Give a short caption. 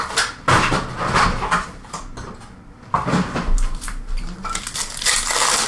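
Foil-wrapped hockey card packs being torn open and their wrappers crinkled by hand, in irregular bursts of rustling.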